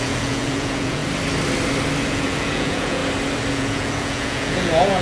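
Steady low mechanical hum with a low rumble of background noise, and a person's voice briefly near the end.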